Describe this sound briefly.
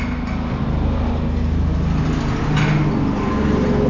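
Metal clanks and knocks of tools and parts being handled.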